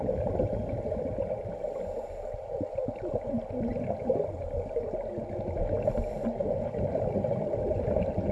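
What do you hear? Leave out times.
Muffled underwater gurgling of a scuba diver's exhaled bubbles from the regulator, rising and falling with her breaths.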